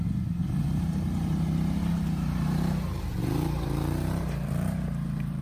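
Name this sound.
ATV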